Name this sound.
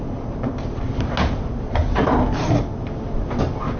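person moving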